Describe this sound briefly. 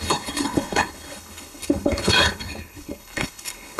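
Small turf tire being worked and pulled off a steel wheel rim on a manual mini tire changer: irregular clanks, knocks and rubbing of rubber and metal.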